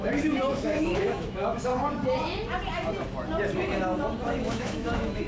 neoscenes: lunch at pizza place